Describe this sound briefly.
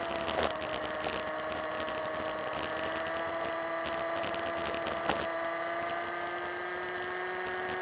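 A few faint clicks.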